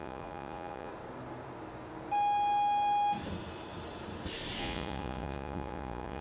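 Rubber-tyred Portliner automated guideway train running steadily, heard from inside the front of the car. About two and a half seconds in, a loud steady beep sounds for about a second, the loudest thing here, and about two seconds later a burst of hiss starts and fades away.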